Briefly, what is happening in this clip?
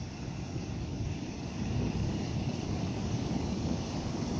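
Sea waves breaking and washing up a sandy beach, with wind buffeting the microphone.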